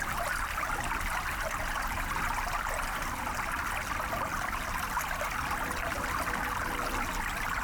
Recording of the River Dudwell on a cold January afternoon. With little rain recently the strength of the river was relatively light. Some parts of the river had iced up. Tascam DR-05 internal microphone, wind muff.